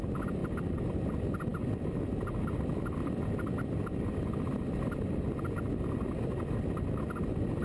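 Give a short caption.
Motorcycle on the move: a loud, steady rush of wind on the microphone mixed with engine and road noise, unbroken throughout.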